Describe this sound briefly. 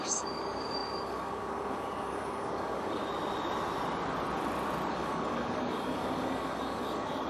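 Motor scooter riding through city traffic, its engine running under steady road and wind noise, with other vehicles' horns tooting now and then.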